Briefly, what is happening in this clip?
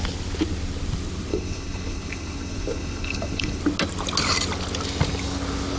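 Boat motor running steadily with a low hum, with a few small water splashes and sharp knocks as a musky is held in the water beside the hull and released.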